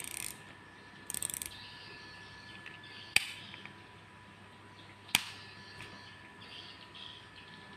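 Baitcasting reel being reassembled by hand: two short bursts of rapid ratcheting clicks, then two sharp single clicks a couple of seconds apart as parts snap into place.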